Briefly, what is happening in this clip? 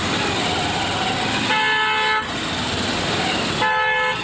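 Steady road-traffic noise heard while riding a motorcycle through city streets.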